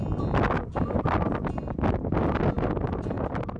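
Wind buffeting an outdoor microphone: a loud, gusty rushing noise that eases near the end.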